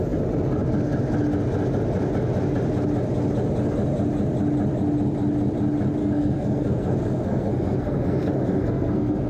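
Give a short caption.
Loud, steady running of a TEM2UM shunting locomotive's turbocharged diesel engine, held under load during a post-repair load test.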